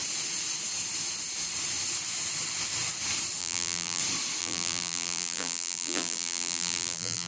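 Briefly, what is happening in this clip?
Oxy-fuel cutting torch with a circle-cutting attachment, its flame hissing steadily while it cuts and heats thick steel plate.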